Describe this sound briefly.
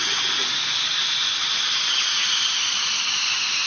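Dassault Rafale fighter jet engines running on the ground, a loud, steady high-pitched turbine whine made of several stacked tones.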